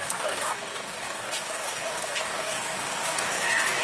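Horse's hooves clopping and shifting on a paved road, heard over the chatter of a crowd of voices.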